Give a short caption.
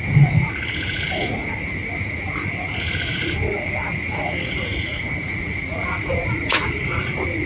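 Night-time cricket chorus: a steady high-pitched trilling.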